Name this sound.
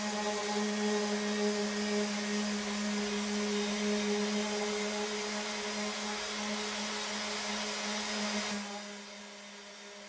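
sander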